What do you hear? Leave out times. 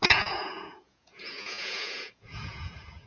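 A man coughing a few times into a headset microphone.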